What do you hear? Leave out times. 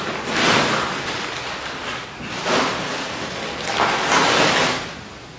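Crumpled newspaper and plastic packing rustling and crinkling as it is pulled out of a cardboard box by hand, in irregular handfuls with short lulls.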